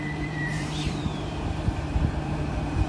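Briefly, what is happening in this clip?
Transperth A-series electric multiple unit pulling into the station, its motors giving a steady low hum that grows louder as the train draws near.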